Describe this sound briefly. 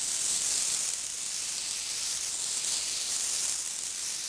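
N-gauge model train running round an oval of track.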